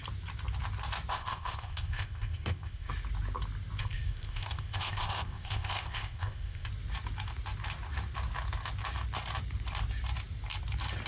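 A cat chewing and crunching dry food from a plastic bowl: faint, quick, irregular clicks.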